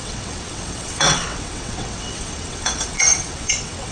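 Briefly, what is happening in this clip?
Metal teaspoon clinking against a ceramic cup and saucer as a drink is stirred: a scatter of short, ringing clinks.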